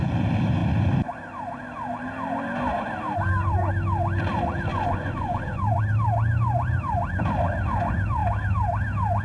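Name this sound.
police siren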